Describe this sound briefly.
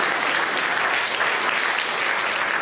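Audience applauding: many hands clapping at once, steady and loud.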